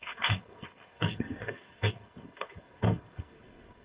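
A run of irregular small clicks and taps, about eight in all, with the loudest one about three seconds in, such as desk or keyboard handling picked up by a headset microphone over a video call.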